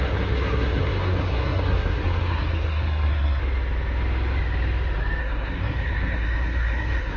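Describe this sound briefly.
Harley-Davidson Pan America's 1250 cc V-twin engine running steadily.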